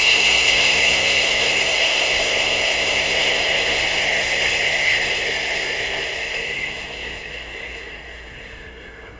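A woman's long 'shh' exhale through the lips, held for about ten seconds, then fading and dropping slightly in pitch over the last few seconds. It is a pranayama breath meant to clear the lungs.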